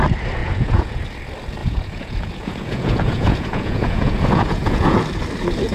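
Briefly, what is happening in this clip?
Mountain bike descending a rough, muddy trail: wind buffeting the handlebar-mounted camera's microphone over the rumble of the tyres, with irregular knocks and rattles from the bike over bumps.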